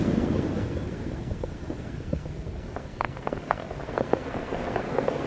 Mogán, Gran Canaria, waves on stones
Las Palmas, Spain, 30 January 2017